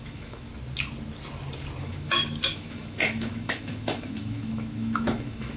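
A person chewing food close to the microphone, with wet mouth sounds and a few sharp smacks or clicks from about two and a half seconds in.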